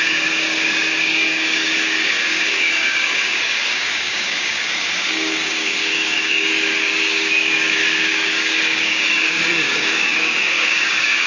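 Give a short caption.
CNC oxy-fuel cutting torch hissing steadily as its oxygen jet burns a circle through steel plate. Under the hiss runs a low hum that stops and restarts several times.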